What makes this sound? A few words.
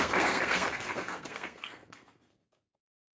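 applause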